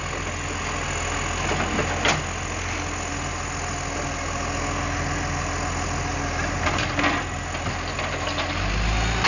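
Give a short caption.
Side-loading garbage truck's engine running steadily while its hydraulic arm empties a wheelie bin, with scattered sharp clanks and knocks as the bin is gripped, tipped and set down.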